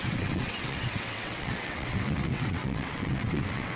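Steady outdoor background noise: wind buffeting the microphone in an irregular low rumble, over an even hiss.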